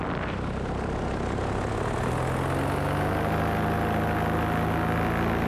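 Paramotor engine and propeller running in flight, with wind rushing across the microphone. About two seconds in, the engine note comes through more clearly and rises slightly in pitch.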